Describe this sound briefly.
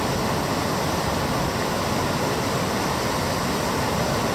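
Kicking Horse River whitewater rushing over rapids and through a narrow rock gorge: a loud, steady roar of water.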